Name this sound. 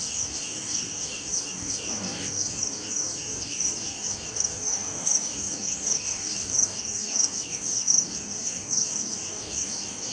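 insects and bird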